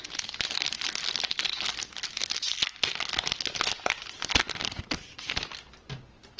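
A foil Yu-Gi-Oh booster pack wrapper is crinkled and torn open by hand: dense crackling for about five seconds, then sparser rustles and clicks as the cards are handled.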